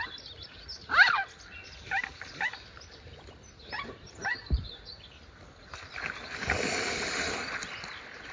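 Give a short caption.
Mute swan giving a string of short nasal calls while being handled.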